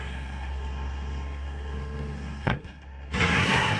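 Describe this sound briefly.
Caterpillar M316D wheeled excavator's diesel engine running steadily, with a couple of short knocks.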